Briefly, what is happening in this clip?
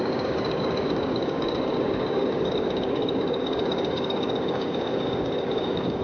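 Class 20 locomotive's English Electric eight-cylinder turbocharged diesel engine working hard under power, a loud steady clatter.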